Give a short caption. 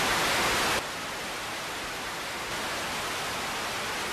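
Television static hiss, a steady white-noise rush.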